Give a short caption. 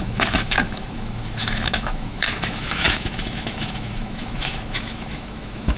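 Paper pages of a CD booklet being turned by hand: a cluster of crisp rustles and paper snaps.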